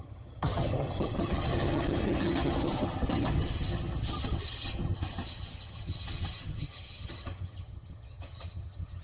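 Ibara Railway diesel railcar passing close by, its wheels clattering over the rail joints. The sound starts abruptly a little under a second in, is loudest around two to three seconds in, then fades steadily as the train draws away.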